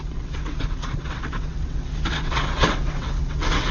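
Cloth dust bag and metal rim of a vintage Electrolux cylinder vacuum handled by hand: faint, irregular rustling and scratching with small ticks, the vacuum itself not running.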